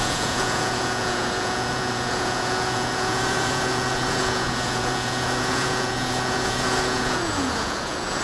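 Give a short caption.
Whine of a ParkZone Icon A5 RC plane's electric motor and propeller under throttle, with rushing air.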